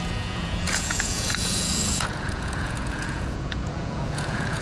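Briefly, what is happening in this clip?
A Zebco spincast reel being cranked to retrieve a lure.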